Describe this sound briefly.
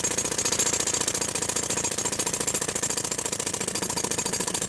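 Handheld demolition hammer running continuously, its chisel bit hammering rapidly into a reinforced-concrete bridge deck and breaking the concrete away from the steel rebar.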